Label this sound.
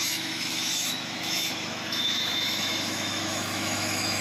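welder generator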